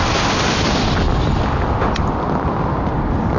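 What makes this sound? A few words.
wind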